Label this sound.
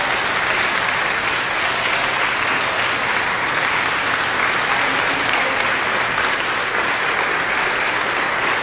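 audience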